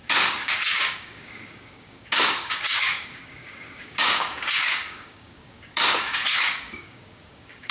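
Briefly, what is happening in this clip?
Airsoft replica Walther P22 pistol being fired.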